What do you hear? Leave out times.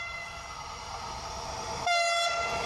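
Horns of Italian electric passenger trains sounding again and again from several trains in turn: short toots and longer blasts, some two-tone, with abrupt cuts between them.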